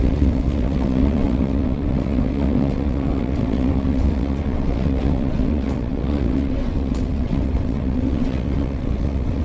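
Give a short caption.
Historic tram running along its rails, heard from inside the wooden passenger car: a steady low noise of wheels and running gear with a few faint clicks.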